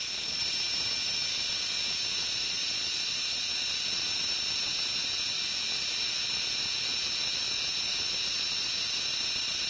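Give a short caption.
Milling machine spindle running at a steady speed with an end mill fitted, giving a high, even whine made of several tones.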